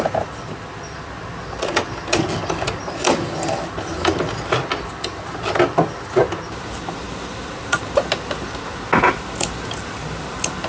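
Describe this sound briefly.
Singer Heavy Duty sewing machine worked slowly by a hand crank on its hand wheel, stitching through a leather strap.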